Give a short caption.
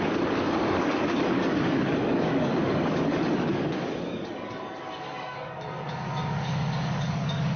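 Freight cars rolling past with wheel clatter on the rails.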